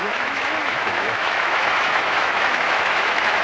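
Studio audience applauding steadily, a dense even clapping that holds at one level, with faint voices showing through about half a second in.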